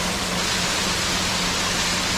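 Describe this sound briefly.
Steady rushing noise of wind and water from a small boat under way.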